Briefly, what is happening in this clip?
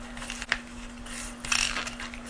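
Hands kneading crumbly rice-flour and jaggery dough in a stainless steel bowl: faint rustling and scraping with a few soft clicks of fingers against the bowl.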